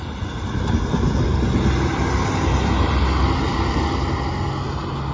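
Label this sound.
crossing bell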